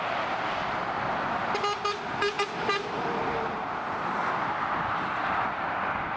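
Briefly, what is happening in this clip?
Steady motorway traffic, with the tyres and engines of lorries and cars passing below.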